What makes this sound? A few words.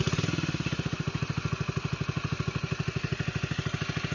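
boat engine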